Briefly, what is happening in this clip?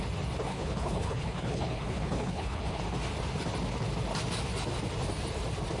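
A train running steadily on its rails: a continuous, even, deep rumble.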